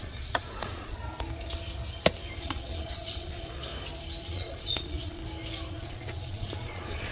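Small birds chirping faintly in the background, short high falling chirps coming in clusters. A few sharp clicks stand out, the loudest about two seconds in.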